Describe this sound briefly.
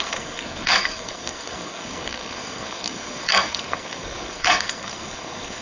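Nippers snipping 3 mm ABS plastic filament into short pieces.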